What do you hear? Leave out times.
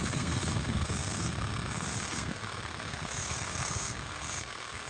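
Handheld rotary tool running at high speed, its whine dipping and rising a little as an abrasive polishing point grinds on a white copper ring.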